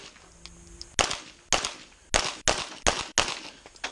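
Semi-automatic pistol fired rapidly, eight sharp shots, several in quick pairs about a third of a second apart, each followed by a short echo.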